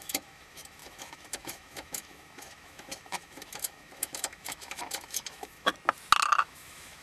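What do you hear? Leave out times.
Screwdriver working screws out of the metal bracket and plastic trim inside a 2001 Honda Civic's center dash, making scattered small clicks, ticks and light rattles.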